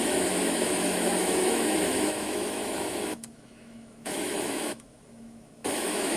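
FM receiver hiss and static from a weak, distant station barely above the noise. About two-thirds of the way through, the sound cuts out briefly twice as the tuner mutes while stepping up from 98.6 to 98.7 MHz, and the hiss returns on the new frequency.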